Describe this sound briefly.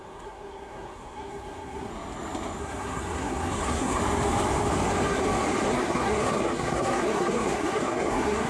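Greater Anglia Class 379 and Class 317 electric multiple-unit trains running through a station: a steady rumble of wheels on the track with a faint whine. The loudness swells and fades as each train approaches and passes close by.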